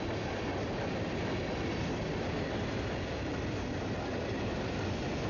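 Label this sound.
freight train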